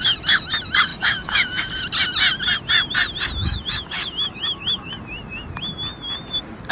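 Rapid high-pitched chirping, about five chirps a second. Partway through, a wavering whistle-like trill joins in. It ends in a loud, harsh burst of noise near the end.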